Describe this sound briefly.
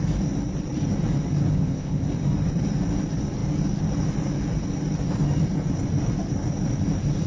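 Steady rumble and hiss of a passenger train running, heard from inside the car.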